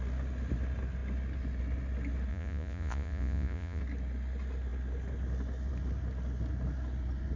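Diesel engine of a Hitachi compact excavator running steadily close by, a constant low drone with a fixed higher hum over it.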